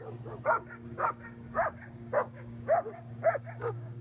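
A dog yipping over and over, short high-pitched yips about twice a second, over a steady low hum.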